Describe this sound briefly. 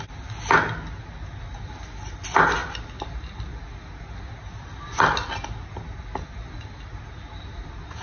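Steel cleaver chopping through raw carrot and potato onto a wooden cutting board.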